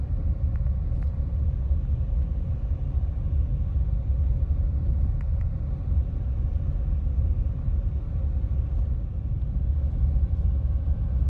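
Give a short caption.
Steady low rumble of a car driving on a gravel road, heard from inside the cabin: the engine and the tyres on the gravel, with a few faint ticks.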